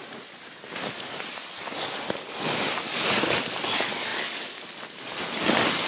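Rustling and swishing of tent fabric and clothing close to the microphone as a person crawls into a small tent, coming in swells that are loudest about two and a half to three and a half seconds in and again about five and a half seconds in.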